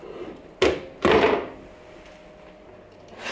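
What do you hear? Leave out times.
Kitchen handling sounds.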